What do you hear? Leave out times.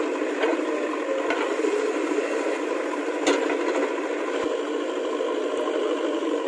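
JCB 3DX backhoe loader's diesel engine running steadily while working its hydraulic backhoe arm, with the engine note wavering under load and a few sharp knocks from the bucket.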